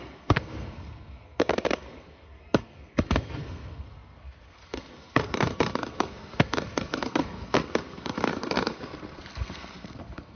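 Fireworks display going off: sharp bangs spaced a second or so apart, then a dense rapid barrage of bangs and crackles through the middle, thinning out again near the end.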